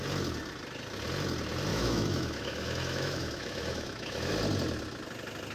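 Mitsubishi L300's 4D56 diesel engine running and being revved up and down several times. It starts and runs now that a new magnetic shut-off valve is fitted to the injection pump, the fix for its hard starting.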